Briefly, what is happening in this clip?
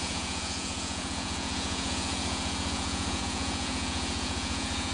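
Vertical band saw ripping a teak log lengthwise: a steady machine drone with a hiss of the blade in the wood.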